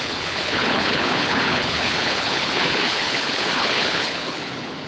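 Standard Fireworks Traffic Cones fountain hissing steadily as it sprays silver sparks. It gets louder about half a second in, then fades away over the last two seconds as the fountain burns out.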